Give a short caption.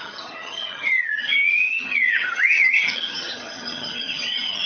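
White-rumped shama singing.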